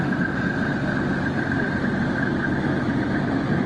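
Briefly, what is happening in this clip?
Large unsilenced petrol or diesel engines of a restored 1940s–50s motor torpedo boat running loud and steady with a deep, heavy throb.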